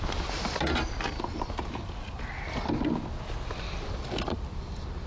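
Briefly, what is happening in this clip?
Three sharp knocks over a steady low rumble.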